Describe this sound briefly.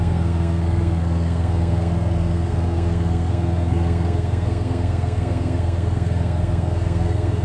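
Single-engine piston airplane's engine and propeller heard inside the cockpit, running steadily with a loud, even drone in flight after takeoff.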